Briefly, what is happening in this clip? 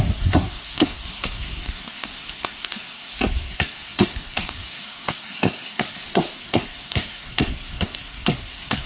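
Wood being chopped with a blade.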